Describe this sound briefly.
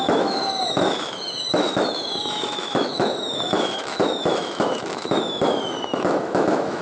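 Fireworks going off in dense, rapid volleys of bangs and crackles.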